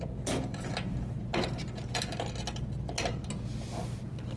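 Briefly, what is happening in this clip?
Scattered light clicks, taps and rubbing of metal and wire being handled: a strain relief nut threaded onto the cord at a dishwasher's metal junction box and turned with a flathead screwdriver.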